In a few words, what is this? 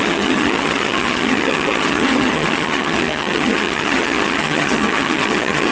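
stream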